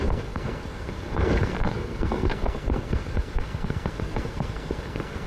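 Children's running footsteps: a quick, irregular string of light taps, thickest through the middle.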